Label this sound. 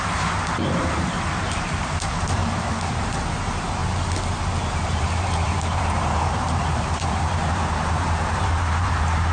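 ambience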